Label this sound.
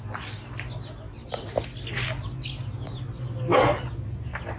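dog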